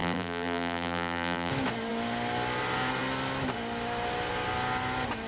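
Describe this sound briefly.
Caterham's Cosworth 2.4 four-cylinder race engine accelerating hard through the gears, heard from the open cockpit: the note climbs in pitch and drops back at each of about four quick upshifts.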